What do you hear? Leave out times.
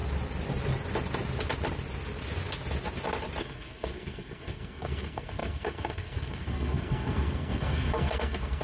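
Screwdriver undoing small screws from a laptop's plastic base cover: irregular light clicks and taps of the bit, screws and plastic, over a low hum.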